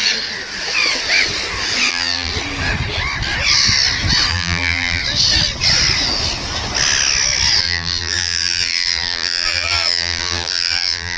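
Many birds calling at once, with short, overlapping high cries throughout.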